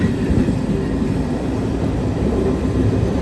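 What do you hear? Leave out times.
Moving train heard from an open window of a Cravens coach: a steady run of wheel and rail noise.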